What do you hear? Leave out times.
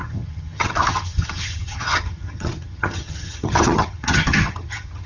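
Sheets of craft paper rustling and sliding as they are leafed through and handled, in irregular bursts.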